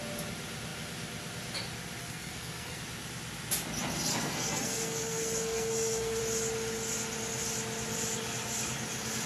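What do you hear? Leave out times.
ROBO-1 automatic stone-polishing machine running, its spinning abrasive pad grinding across wet Takine granite slabs with a steady hiss and hum.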